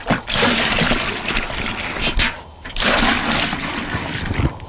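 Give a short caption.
Water splashing and pouring as a clay pot is filled by hand at the edge of a pond, with small knocks and dribbles between.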